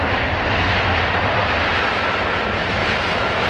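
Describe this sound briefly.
Jet airliner engines heard across edited shots. First a Boeing 747-400's engines as it taxis close by, a loud steady rush.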